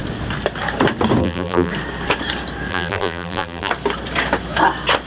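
Irregular clatter and knocks of spoons, plates and pots on a wooden table as people eat and serve food.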